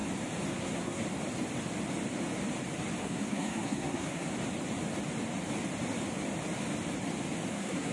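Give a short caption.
Floodwater rushing across a road in a fast, churning torrent: a loud, steady noise of moving water.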